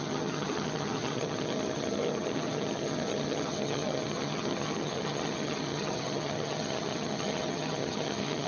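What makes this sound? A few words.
sawmill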